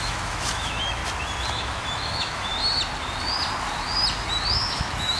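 A bird singing a long series of rising whistled notes, about two a second, over steady outdoor background noise.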